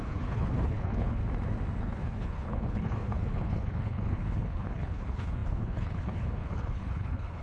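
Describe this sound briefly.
Honda Clubman motorcycle's engine running steadily, heard from a rider-mounted camera mic, with wind noise mixed in.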